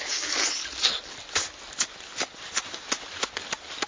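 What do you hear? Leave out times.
Close-up eating of roasted chicken.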